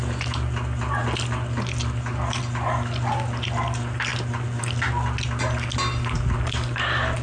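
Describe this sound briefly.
Close-up eating sounds: chewing and lip-smacking on grilled barbecue skewers, with many scattered short clicks, over a steady low hum.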